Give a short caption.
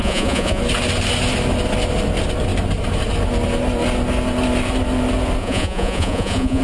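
Interior sound of an ITR-spec BMW 325i (E36) race car's 2.5-litre straight-six working hard at speed. Its pitch climbs through each gear and drops back at shifts and lifts, over a steady rush of road noise.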